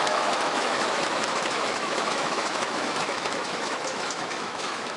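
Audience applauding, the clapping slowly fading away.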